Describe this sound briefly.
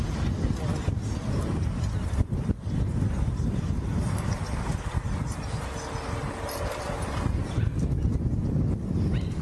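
Steady low outdoor rumble from the show-jumping arena.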